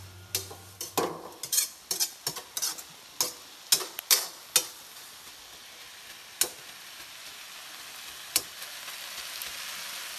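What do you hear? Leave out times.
Metal ladle clanking and scraping in a frying pan while food is stir-fried.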